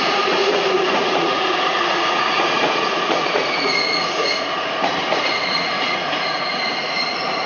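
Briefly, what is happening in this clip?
JR Kyushu 813 series electric train running past, its wheels squealing in several high, wavering tones over a steady rumble.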